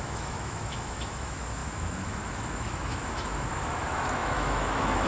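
Outdoor ambience: a steady low rumble with a constant thin high-pitched whine over it, growing slightly louder near the end.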